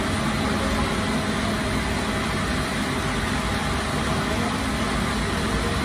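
Steady mechanical drone of bakery machinery running.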